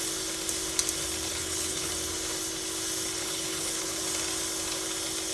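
Steady hiss of an oxy-acetylene welding torch burning a neutral flame through a number two tip, at 4 psi oxygen and 4 psi acetylene, while it melts and fuses 16-gauge sheet steel without filler rod. A steady low hum runs underneath.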